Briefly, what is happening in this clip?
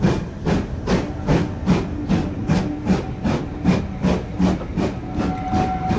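GWR Manor class 4-6-0 steam locomotive 7828 pulling away under steam.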